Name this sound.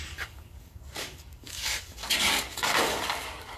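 sheet metal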